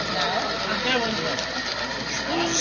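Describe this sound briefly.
Model of a Pennsylvania Railroad steam locomotive hauling a long string of freight cars past on the layout track.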